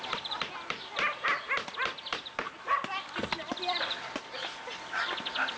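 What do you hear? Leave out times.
Children's voices calling out wordlessly while they play on a garden lawn, with bird trills and scattered clicks, over a steady high tone that runs throughout.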